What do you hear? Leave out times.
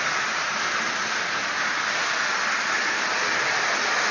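Marx 898 toy train locomotive running on tinplate three-rail track: a steady whirring and rolling of its motor and wheels.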